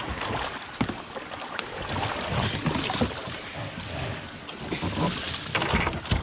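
Creek water sloshing and splashing against the plastic hulls of two kayaks as they shift side by side in shallow water, with a few hollow knocks: one about a second in and two near the end.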